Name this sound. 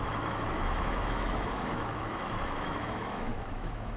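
bus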